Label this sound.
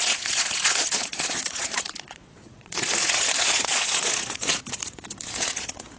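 plastic bag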